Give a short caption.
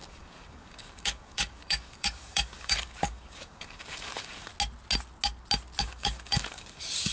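A hammer driving a tent peg into the ground: sixteen sharp, ringing blows. There are two single blows.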